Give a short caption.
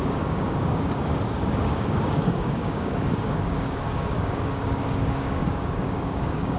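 Engines and propellers of a 1989-built Ro-Ro passenger ferry working as it manoeuvres to berth, churning the water: a steady low rumble with faint steady tones running over it.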